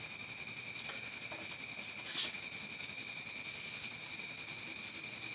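A cricket chirping steadily in a fast, even pulse, with a single faint click about two and a half seconds in.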